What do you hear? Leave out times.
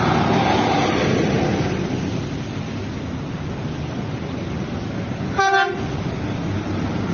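Steady road traffic with cars and motorcycles passing, broken by short horn toots.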